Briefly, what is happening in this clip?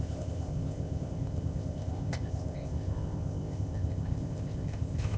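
Jet airliner engines heard from inside the passenger cabin during the takeoff roll.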